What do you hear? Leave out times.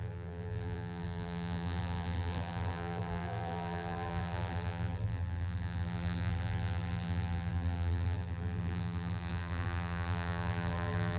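Several compact demolition-derby cars' engines running and revving together, their pitch rising and falling again and again.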